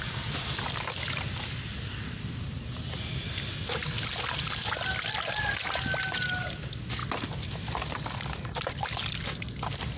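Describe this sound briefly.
Wet sand-and-cement chunks crumbling and breaking in hands in a basin of water: uneven gritty crackling with water sloshing and dribbling as the crumbs fall back in.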